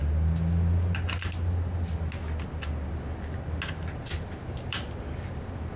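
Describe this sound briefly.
Click-type torque wrench ratcheting in short bursts of clicks, with scattered single clicks, as the intake bolts on an outboard powerhead are run down to torque.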